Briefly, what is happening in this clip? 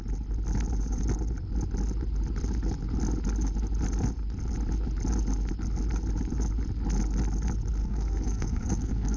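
Steady low wind rumble on the microphone of a bicycle-mounted camera while riding, mixed with tyre noise rolling over a gravel trail.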